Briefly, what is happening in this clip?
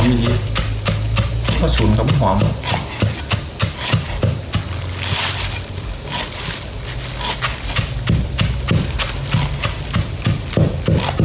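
Pestle pounding jaew bong chilli paste in a mortar.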